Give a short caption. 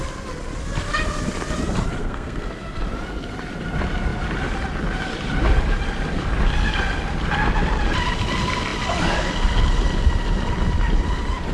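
Waxless fish-scale cross-country skis gliding over snow, the scales rubbing against the snow in a steady whine of several held tones that drift slightly in pitch. Wind rumbles on the microphone underneath.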